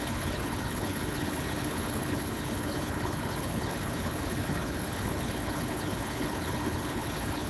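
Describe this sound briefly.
Steady drone of a helicopter's engine and rotor heard from inside the cabin: one constant hum over a broad, even rushing noise.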